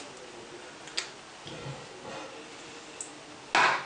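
A few light clicks from a plastic lip gloss tube and applicator wand being handled, with one sharp, louder click near the end.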